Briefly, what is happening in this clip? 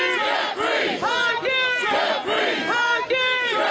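Crowd of supporters chanting in unison, a short shout repeated over and over in a steady rhythm.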